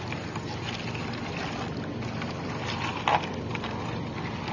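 Water pouring from a plastic bottle into a clear plastic dish, a steady splashing trickle, with one short, louder knock about three seconds in.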